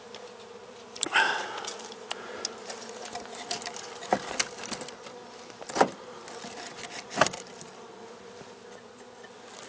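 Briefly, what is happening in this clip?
Honey bees buzzing around their hive, a steady hum, while a wooden board is fitted over the chicken coop's entrance opening, giving a few sharp knocks spread through.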